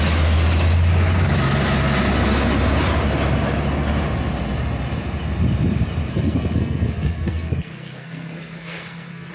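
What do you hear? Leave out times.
Heavy trucks loaded with sugarcane driving past with engines running.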